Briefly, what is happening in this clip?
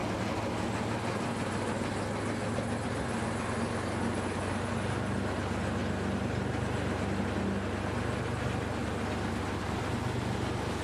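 Kromhout 3LSD marine diesel engine running steadily while the workboat is under way, heard on board, with the rush of the wake alongside.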